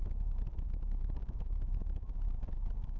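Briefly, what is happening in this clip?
Harley-Davidson touring motorcycle cruising at a steady road speed: a steady low engine rumble under heavy wind buffeting on the microphone.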